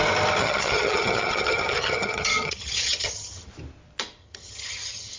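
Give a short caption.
Metal-cutting cold saw running through a ribbed steel bar.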